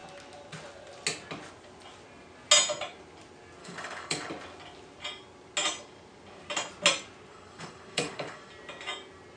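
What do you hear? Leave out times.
Irregular metallic clicks and clinks of a socket and adjustable torque wrench being fitted onto and turned on the steel fuel nozzles of a jet engine's fuel manifold ring, rechecking each nozzle's tightness at the set torque.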